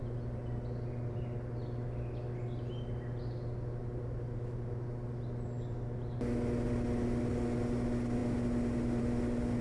Estonia oil shale mine ventilation intake
soundwalk around the building that houses the machines blowing in fresh air into the oil shale mine 70 metres under ground
Ida-Virumaa, Estonia, July 2010